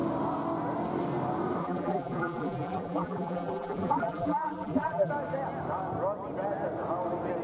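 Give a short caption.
A pack of AMCA speedway cars racing on a dirt oval, several engines running hard at once, their pitches rising and falling as they lap.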